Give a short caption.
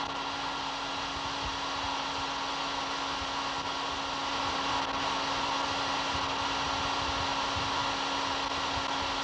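Handheld electric drill running steadily.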